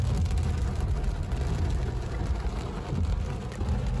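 Inside a car driving slowly on a wet road in heavy rain: a steady low rumble of engine and tyres, with rain falling on the car.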